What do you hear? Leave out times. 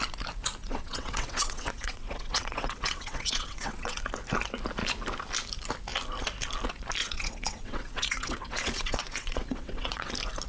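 Close-miked eating: chewing and crunching mouthfuls of cooked sea snail meat, with a steady run of sharp, wet clicks and smacks, and shells clicking as they are picked apart by hand.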